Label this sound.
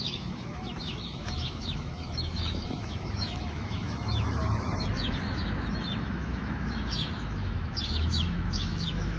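bird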